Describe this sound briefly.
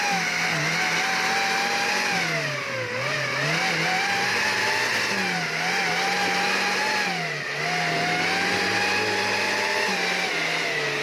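Suzuki 4x4's engine revving under load, its pitch rising and dipping again and again as the stuck vehicle is winched and driven up out of a muddy rut.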